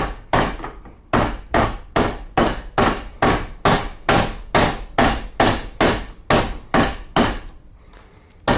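Rubber-faced mallet striking the brass bell flare of a Slingerland bugle in an even run of about two and a half blows a second, a short pause near the end, then one last blow: the badly dented flare being roughed back into shape.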